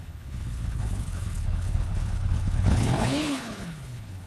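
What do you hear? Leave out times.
Suzuki GSX-R1100 (GV73A) oil-cooled inline-four engine idling steadily.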